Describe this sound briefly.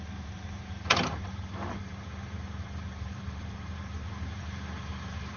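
Videotape cassette pushed into a VCR, with mechanical clicks as it loads: two small ones.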